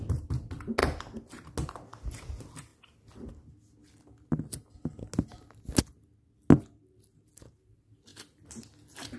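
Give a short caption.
Green slime being squeezed, poked and kneaded by hand, giving off a stream of small wet clicks and crackling pops.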